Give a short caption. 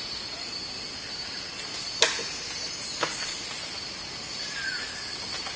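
Tropical forest ambience: a steady high-pitched insect drone.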